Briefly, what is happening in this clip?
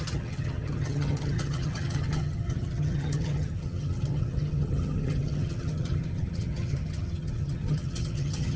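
The Glória funicular car running down its steep rail track, heard from inside the car: a steady low rumble with occasional clicks and rattles.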